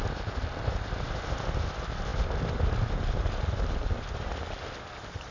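Wind buffeting the microphone over the low rumble of a slowly moving vehicle. The rumble is gusty and uneven, and it eases off over the last second or two.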